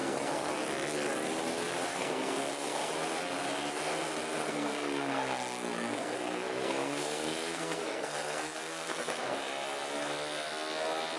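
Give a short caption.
Several 150 cc four-stroke underbone racing motorcycles lapping a circuit at full throttle, their engine notes overlapping. The pitch climbs and falls over and over as the bikes accelerate out of corners and slow into them.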